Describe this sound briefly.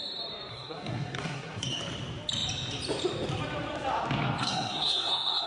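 Futsal game on an indoor court: players shouting and calling to one another, echoing in a large sports hall, with the ball being kicked and bouncing on the wooden floor.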